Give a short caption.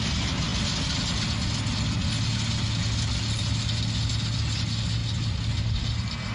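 John Deere tractor's diesel engine running steadily.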